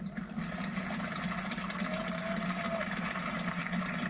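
Audience applauding steadily, played through a television speaker.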